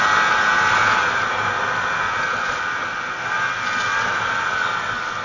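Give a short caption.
Snowmobile engine running steadily along a packed snow trail.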